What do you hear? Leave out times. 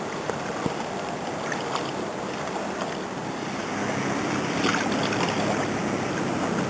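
Water lapping and splashing against a kayak hull on calm sea, with wind on the microphone and a few light knocks.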